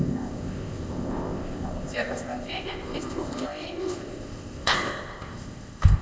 at the theatre exposition hall
Niaśviž, Belarus